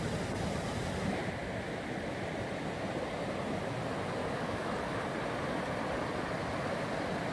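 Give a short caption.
Shallow rocky river rushing over stones.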